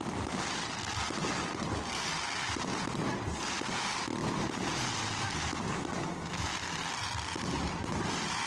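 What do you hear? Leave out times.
Aerial fireworks display: shells bursting overhead in a continuous barrage.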